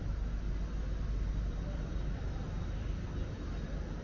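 A steady low outdoor rumble with a fainter hiss above it, even in level, with no distinct bangs or events.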